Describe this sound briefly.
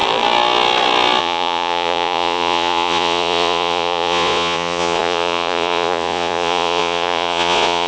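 Buzzing tone from an amplified speaker fed by a pick-up coil, carrying the induction signal of a single magnet spinning over a Bedini-style pulse motor's coil. The pitch rises slowly as the magnet picks up speed.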